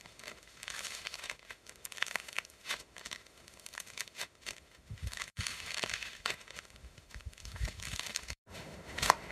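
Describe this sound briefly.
Hands squeezing, pulling apart and stretching slime.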